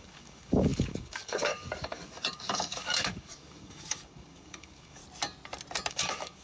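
A dull thump about a second in, then clusters of sharp metallic clicks and clinks as the hinged cover of an outdoor AC disconnect box is opened and the pull-out disconnect is handled to cut power to the heat pump.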